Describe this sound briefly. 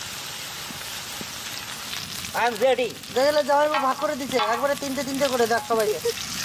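Chicken tikka skewers sizzling in shallow sunflower oil on a flat griddle (tawa).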